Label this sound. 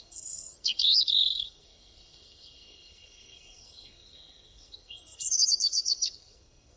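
bird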